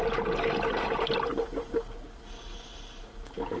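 Water sounds, bubbling and gurgling, that die down after about a second and a half to a faint background.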